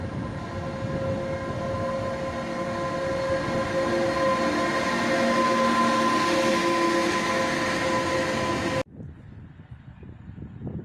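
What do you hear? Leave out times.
Electric locomotive 111Ed-014, a Newag Griffin, running through the station with a train of wagons. Its rumble and a steady whine grow louder as it approaches.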